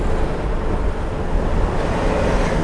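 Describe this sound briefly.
Wind rushing over the microphone on a moving bus, with the bus's engine running steadily underneath.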